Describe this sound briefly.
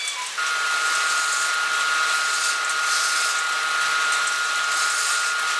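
Wood lathe spinning a small wooden disc while a hand-held chisel cuts its face: a continuous scraping hiss of the cut.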